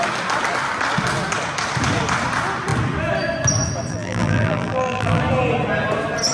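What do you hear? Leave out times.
A basketball bouncing on a sports-hall floor during play, with players' indistinct shouts and calls and short squeaks, all echoing in the large hall.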